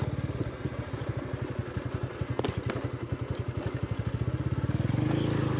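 TVS Apache RTR 180's single-cylinder engine running at low revs on a dirt trail, with a fast pulsing beat. About four and a half seconds in it picks up and runs steadier and louder. One short sharp tick comes near the middle.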